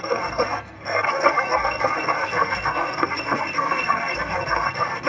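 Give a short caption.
Porcelain pestle grinding round and round in a porcelain mortar, working resorcinol wetted with strong alcohol.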